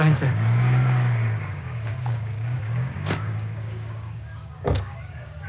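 A car engine running steadily with a low hum, with two sharp knocks about halfway through and near the end.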